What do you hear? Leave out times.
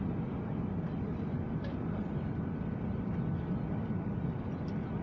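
Steady roar of a passenger airliner's engines and rushing air, heard inside the cabin on the approach to landing.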